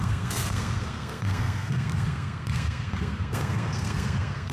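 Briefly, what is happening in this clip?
Basketballs bouncing and thudding on a hardwood gym floor during a shooting drill, with repeated short squeaks, over a low hum that comes and goes.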